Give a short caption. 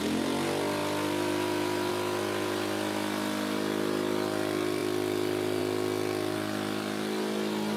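Small turbocharged dirt bike engine in a Power Wheels Barbie Mustang, revving up and held at high, steady revs while the rear tyres spin in place on concrete in a burnout.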